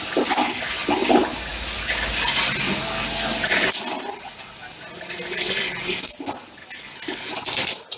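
Electric coconut shell-prying machine at work: its spinning cutter scrapes and chips at a coconut held against it, giving irregular scraping with sharp clicks and clattering over a low motor hum.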